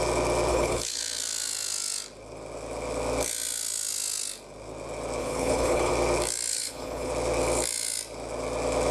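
Homemade mini disc sander running with a steady motor hum, with about four spells of sanding hiss as a small wooden shingle's corners are pressed against the disc to bevel them.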